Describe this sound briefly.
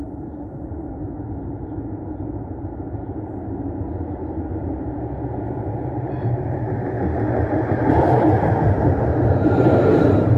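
Tram running on its rails.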